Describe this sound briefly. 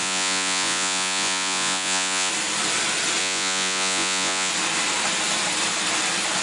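Plastic-waste shredder machine running steadily, an even, unbroken mechanical noise.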